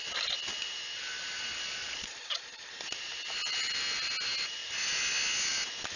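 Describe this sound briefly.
Sanding pad pressed against a sugar pine bowl spinning on a lathe.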